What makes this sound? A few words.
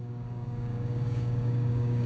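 machine hum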